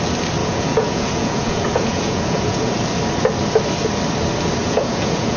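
Mirepoix of chopped carrots and shallots sautéing gently in olive oil in a copper saucepan: a steady sizzle, with about five light knocks of a wooden spoon against the pan as it is stirred.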